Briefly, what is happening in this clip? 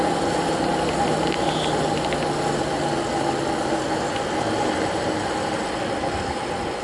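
A 750 W electric bike's motor whining steadily while riding, over a steady rush of wind and tyre noise.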